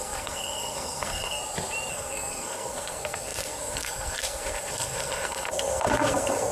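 Outdoor background of a steady drone with short high chirps repeating about every half second, a few scattered clicks and knocks, and a louder knock about five and a half seconds in.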